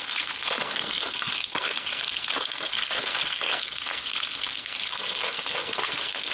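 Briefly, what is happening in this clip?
Creek water running steadily, overlaid by a hoe scraping and patting wet concrete.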